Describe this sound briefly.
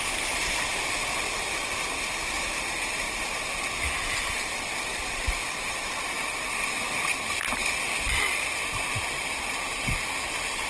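Rushing water of a rocky mountain creek's rapids, a steady noise close to the microphone.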